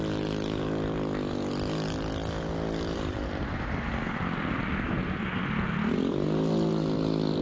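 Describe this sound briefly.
A vehicle motor running throughout.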